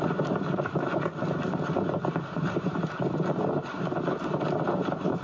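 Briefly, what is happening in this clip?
Steady rushing wind noise on a camcorder microphone during a horseback ride, heard as played back through a TV speaker, with scattered faint clicks.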